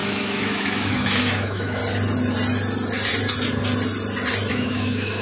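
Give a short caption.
Single-phase electric PET bottle shredder in a reverse vending machine running, a steady motor hum.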